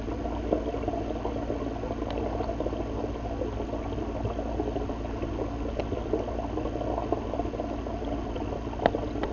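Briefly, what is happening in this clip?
Underwater ambience picked up by a camera in a waterproof housing.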